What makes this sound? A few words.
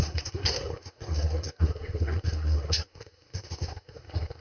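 simmering curry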